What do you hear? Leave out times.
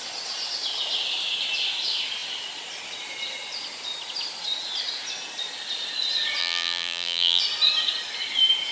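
Songbirds singing in the open.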